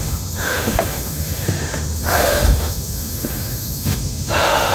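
Footsteps of a hiker walking on a dry dirt trail, with heavy breathing close to the microphone, a breathy exhale about every two seconds.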